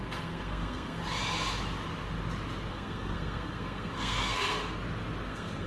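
A steady low hum, with two brief faint higher sounds and a sharp click about four seconds in.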